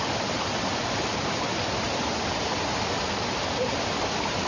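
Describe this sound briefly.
Mountain stream running over rocks and a small cascade: a steady rush of water, with a couple of faint ticks.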